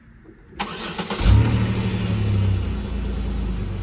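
Chevrolet Monte Carlo's engine starting: a brief crank about a second in, catching with a quick rev flare, then settling into a steady idle.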